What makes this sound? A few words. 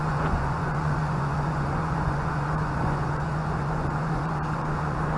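wind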